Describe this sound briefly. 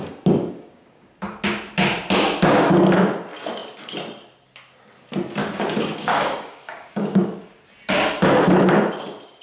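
Hammer driving the nails of wooden carpet tack strip into the floor along the baseboard, in quick runs of sharp blows with short pauses between runs.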